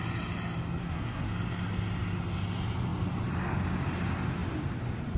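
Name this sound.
UTV engine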